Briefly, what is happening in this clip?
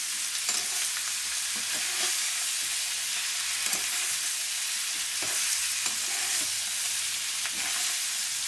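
Pork frying in hot oil in a pan: a steady loud sizzle, with occasional scrapes as it is stirred.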